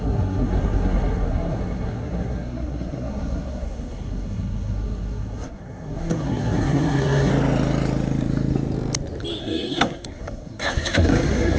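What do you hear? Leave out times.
Motorcycle engine running, with the pitch rising and falling as the bike moves off and rides on. The sound breaks off abruptly a few times.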